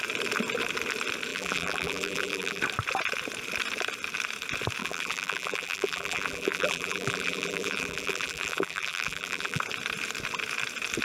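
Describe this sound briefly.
Underwater sound picked up by a camera held below the surface while snorkeling: a steady watery hiss full of small scattered clicks and crackles.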